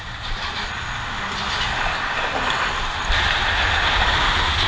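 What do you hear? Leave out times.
Steady rumble and hiss of road traffic and wind heard from a moving bicycle.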